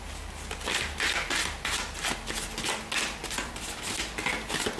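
A deck of tarot cards being shuffled and handled, a run of quick, irregular papery flicks and taps that starts about a second in and stops just before the end.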